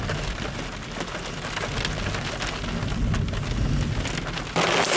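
Thunder rumbling while rain hits the car's roof and windshield, heard from inside the car. About five seconds in, the rain suddenly turns heavy.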